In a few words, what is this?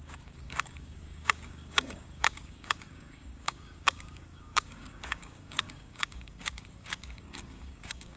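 grass shears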